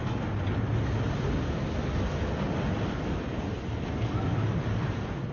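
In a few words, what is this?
roller coaster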